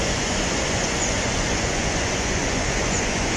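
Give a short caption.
Steady rushing of a distant river, an even wash of sound that doesn't change.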